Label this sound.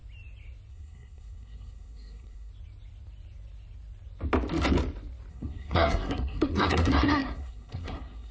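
knocking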